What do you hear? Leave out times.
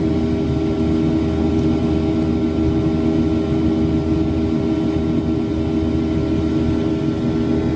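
Aircraft engines running at a steady pitch: a constant drone with several steady tones layered in it and no change in pitch or level.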